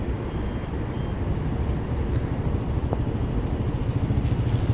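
A motor vehicle's engine running, a low pulsing rumble that grows louder near the end as it comes closer.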